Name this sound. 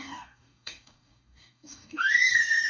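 voice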